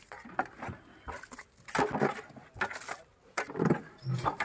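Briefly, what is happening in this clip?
Long metal spatula stirring raw chicken in spice marinade inside a large metal cooking pot.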